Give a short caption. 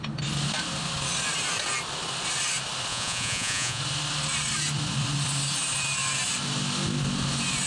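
Hand work on a motorcycle's metal frame.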